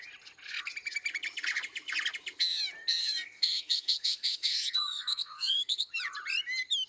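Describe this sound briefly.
A chorus of many small caged songbirds chirping and singing together: quick high twitters and trills overlapping almost without pause, with two brief lulls.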